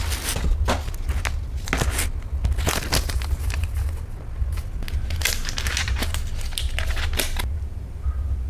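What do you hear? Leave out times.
Aluminium foil takeaway tray being handled and opened, with wooden cutlery against it: scattered sharp clicks and foil crinkles over a low handling rumble.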